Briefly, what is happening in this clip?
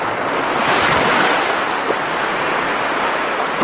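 Small waves washing onto a sandy beach.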